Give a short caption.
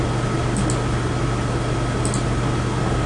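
Computer mouse clicking: several sharp clicks at irregular intervals, each a quick double tick, over a faint steady hum.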